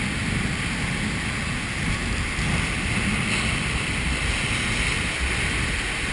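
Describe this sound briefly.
Sea surf breaking and washing over shoreline rocks in a steady rush, with wind on the microphone.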